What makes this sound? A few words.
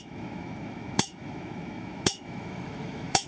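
spark gap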